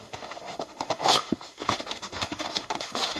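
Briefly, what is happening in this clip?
A cardboard trading-card box and its clear plastic wrap being handled and turned over: irregular crinkling and light taps.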